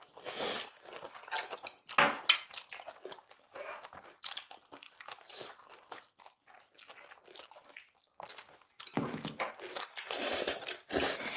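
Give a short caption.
People chewing mouthfuls of bibimbap, a steady run of wet crunching and smacking, with wooden spoons and chopsticks now and then clicking and scraping against stainless-steel bowls.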